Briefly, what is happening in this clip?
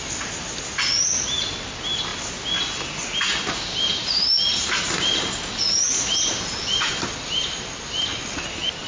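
Forest birds calling: short high chirps and whistled notes, some falling in pitch.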